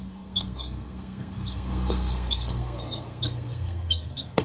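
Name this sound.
chick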